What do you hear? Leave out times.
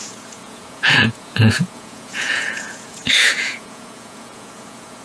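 A man's short breathy vocal sounds.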